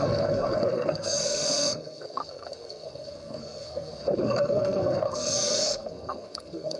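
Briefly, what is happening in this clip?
Scuba diver breathing through a regulator underwater.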